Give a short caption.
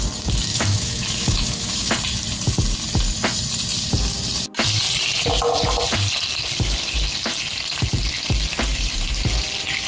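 Diced onion sizzling in a frying pan while a metal spoon stirs it, scraping and tapping the pan.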